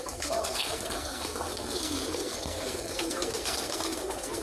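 A flock of free-range farm chickens clucking, a run of low, short, overlapping clucks.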